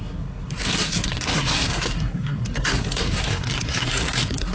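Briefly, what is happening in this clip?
A car running with steady low engine and road rumble, overlaid with frequent clicks and rattles.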